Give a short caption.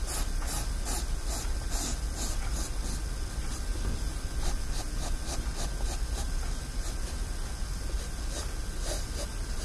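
Graphite pencil sketching on sketchbook paper.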